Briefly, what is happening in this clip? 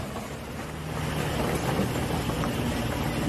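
Heavy loaded trucks' diesel engines running as they pull through deep mud and muddy water.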